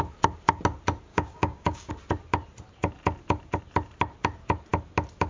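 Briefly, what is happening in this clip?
Cleaver chopping garlic on a thick wooden chopping block.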